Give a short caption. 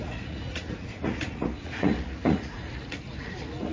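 Hand-held staple gun driving staples through foam padding into a wooden chair frame: a string of sharp, irregular clacks. After a break, voices and workshop noise, with a few loud knocks.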